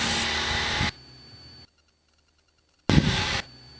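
Cessna 172 cockpit noise, engine and airflow hiss, picked up by the headset intercom. It cuts off abruptly about a second in and goes dead silent as the intercom squelch closes. The squelch opens again for a short half-second burst of noise about three seconds in.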